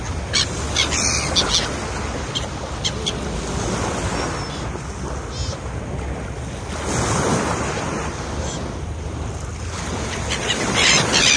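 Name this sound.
gull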